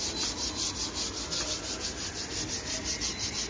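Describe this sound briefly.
Hand sanding of a body-filler spot on a plastic car bumper with sandpaper on a hand block.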